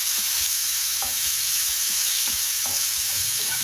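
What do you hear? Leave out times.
Finely chopped raw papaya frying in a hot nonstick pan: a steady sizzle.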